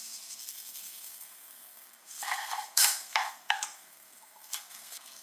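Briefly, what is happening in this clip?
Kitchen handling sounds: dishes and utensils knocking and clinking now and then, one clink ringing briefly, with two stretches of a hissing, rushing noise like running water or food hitting a hot pan.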